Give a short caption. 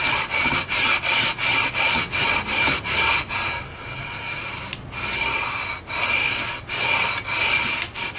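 Sandpaper on a long aluminium leveling beam scraping back and forth over the EVO gold fret wire of a guitar neck, leveling the frets. A couple of sharp knocks come first.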